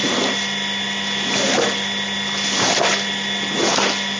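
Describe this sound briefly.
A steady motor hum with a high whine runs throughout.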